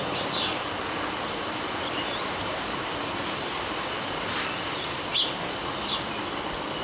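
Steady outdoor background hiss with a few short, high bird chirps; the clearest comes a little past halfway.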